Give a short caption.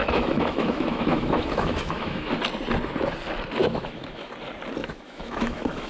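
Fezzari Wasatch Peak mountain bike riding down rough, rocky singletrack: tyres rolling and crunching over loose rock, with frequent sharp rattles and knocks from the bike as it bounces over the rubble.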